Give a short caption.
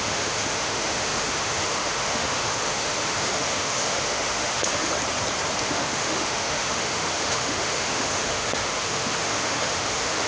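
Steady rushing hiss with a few sharp clicks scattered through it.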